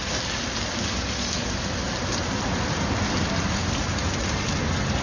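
Seafood pajeon sizzling in hot oil in a frying pan: a steady crackling hiss with scattered small pops.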